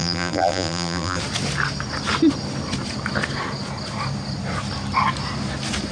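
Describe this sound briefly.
Two dogs play-wrestling on grass: soft scuffling and a few short dog vocal sounds.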